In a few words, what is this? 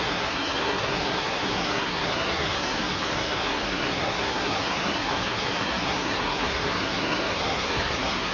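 waterfall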